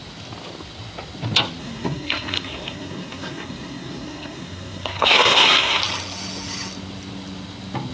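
A large hooked snook splashing at the water's surface about five seconds in, a rushing splash lasting about a second and a half. Before it, a single sharp knock about a second in, with a faint low steady hum underneath.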